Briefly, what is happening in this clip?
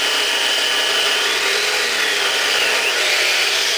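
Abrasive chop saw, its blade worn, spinning up and cutting through a steel steering shaft. A steady grinding whine runs throughout, its pitch sagging and wavering as the blade bites.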